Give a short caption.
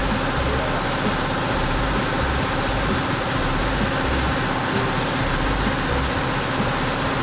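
Steady machinery drone.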